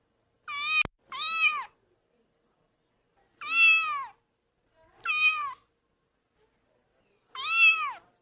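Kitten meowing five times, each high meow rising and then falling in pitch, with pauses of a second or two between them. A brief sharp click sounds just after the first meow.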